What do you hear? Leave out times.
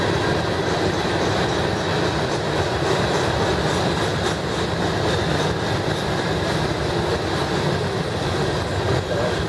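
Freight cars of a CSX manifest train rolling steadily past, their steel wheels clattering continuously over the rails.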